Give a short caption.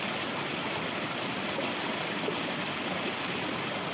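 Shallow stream rushing steadily over rocks, with a few short sharp clicks scattered through it from a knife cutting into bamboo shoots.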